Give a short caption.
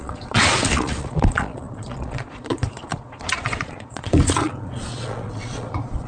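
A person chewing and eating instant curry rice, with scattered short wet mouth sounds and sharp clicks.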